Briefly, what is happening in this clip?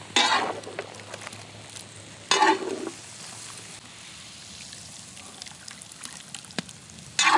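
Mutton pieces frying in ghee in a large iron wok with a steady sizzle.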